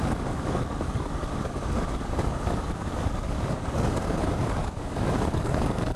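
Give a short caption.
Motorcycle riding at speed, its engine running under heavy wind noise.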